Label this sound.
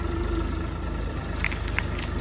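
ambient noise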